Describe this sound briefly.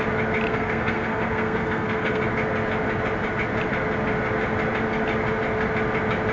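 Class 750 'brejlovec' diesel locomotive heard from its cab.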